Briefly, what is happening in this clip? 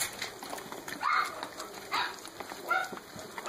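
Six-week-old miniature dachshund puppies chewing and pulling at raw chicken drumsticks: faint wet gnawing and clicks of teeth on meat and bone.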